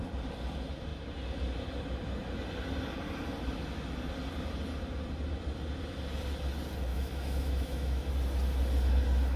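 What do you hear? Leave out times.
Car idling, a steady low rumble heard from inside the cabin.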